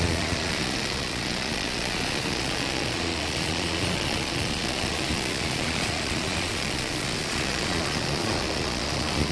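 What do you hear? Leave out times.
Steady rush of falling water from a tall waterfall about 84 m high.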